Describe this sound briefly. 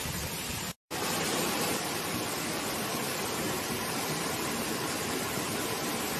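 Waterfall pouring down a high rock face into a stream: a steady, even rush of falling water.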